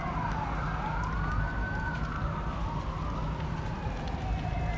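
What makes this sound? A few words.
siren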